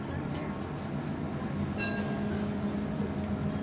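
Cabin sound of a Gothenburg M31 tram starting to pull away from a stop. About halfway through, a steady electric motor hum comes in, together with a brief high tone, over the car's general rumble.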